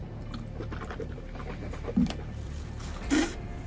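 A person chewing food, with a short low sound about two seconds in and a short breathy noise a little after three seconds.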